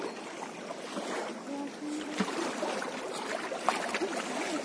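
Steady rush of a swollen monsoon river, with small drips and rustles from a wet mosquito net being handled and lifted as it is searched for small fish.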